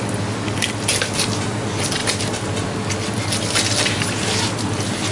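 Knife filleting a whole sea bass, the blade cutting along the backbone and under the fin, with scales and small bones crackling under it in scattered sharp clicks. A steady low hum runs underneath.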